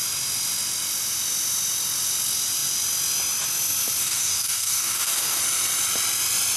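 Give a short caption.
Electric RC helicopter in flight: the high whine of its brushless outrunner motor and rotor.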